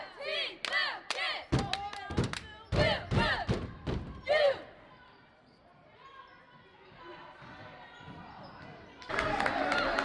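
A squad of girls shouting a stomp-style cheer in unison, with sharp stomps and claps on the beat. The cheer stops about four and a half seconds in. After that there is gym crowd chatter, which gets louder near the end.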